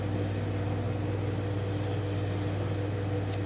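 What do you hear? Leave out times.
Steady low hum with a few fainter tones above it and a hiss, the even sound of a running machine or appliance such as a fan.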